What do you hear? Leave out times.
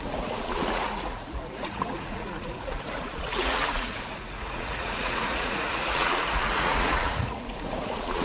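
Small waves washing onto a sandy beach.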